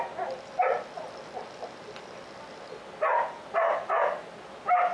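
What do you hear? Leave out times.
Border collie barking over and over, in quick runs of two to four barks separated by short pauses.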